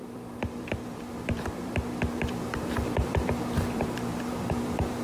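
Stylus clicking on a tablet screen during handwriting: a faint, irregular string of short ticks, over a faint steady hum.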